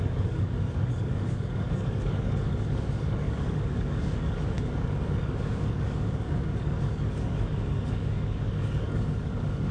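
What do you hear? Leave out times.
Car interior driving noise: engine and tyres on the road giving a steady low rumble inside the cabin.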